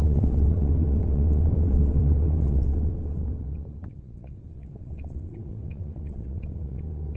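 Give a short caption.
Car driving on a sealed road, heard from inside.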